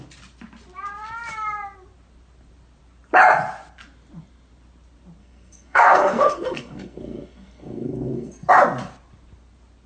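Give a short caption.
Small dog barking hard, over and over.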